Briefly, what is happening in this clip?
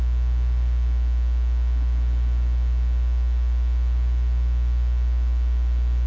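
Steady low electrical hum with faint even overtones; no handling or sewing sounds stand out.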